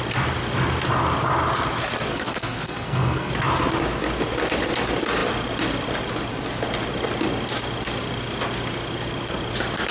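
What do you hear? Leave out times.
Hands handling and bending a stiff wire at the terminals of a plastic contactor on a metal DIN rail: scattered, irregular light clicks and taps with soft rustling.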